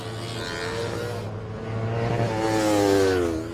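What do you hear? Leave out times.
Racing sport motorcycle engines running at high revs.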